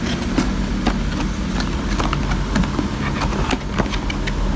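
A cardboard puzzle box with a plastic window being handled and opened by hand: irregular clicks, taps and crinkles of cardboard and plastic, over a steady low hum.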